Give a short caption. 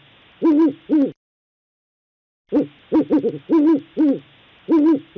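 Owl hooting.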